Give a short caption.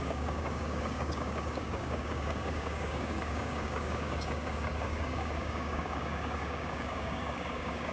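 Heavy diesel earthmoving machinery running steadily.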